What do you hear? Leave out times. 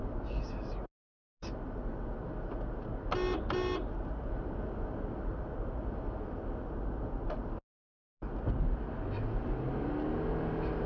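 Steady road and engine noise from inside a moving car.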